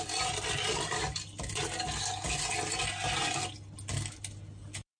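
Metal spoon stirring and scraping around a stainless steel pot of salted spice brine, with rapid clinks against the pan's sides and bottom. The stirring stops about four seconds in.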